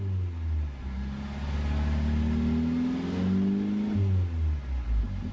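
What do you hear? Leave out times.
Mercedes-Benz CLA250's turbocharged 2.0-litre four-cylinder engine, standing still and revved through a HE'ART aftermarket exhaust system: repeated quick throttle blips that rise and fall.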